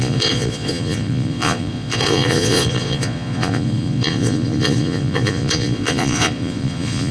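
Metal tongs clinking against a Weber kettle's steel cooking grate while charcoal briquettes are dropped through onto the coals, about six sharp clinks with the loudest about half a second in. This is the fire being refuelled with unlit briquettes because the smoking temperature has fallen. A steady low hum runs underneath.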